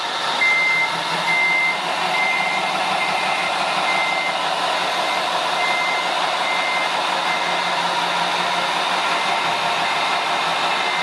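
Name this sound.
RC truck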